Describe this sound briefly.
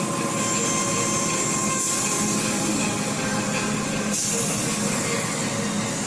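Automatic tunnel car wash running: a steady mechanical hum from the wash machinery.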